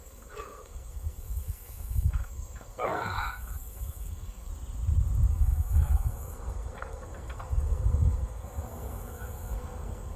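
Insects trilling high-pitched in on-and-off pulses, with intermittent low rumbles and a short falling sound about three seconds in.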